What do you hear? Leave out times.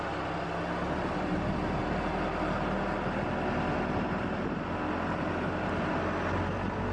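Telehandler engine running steadily.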